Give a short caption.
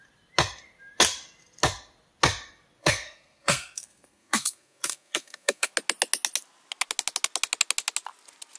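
Hammer driving nails into wood.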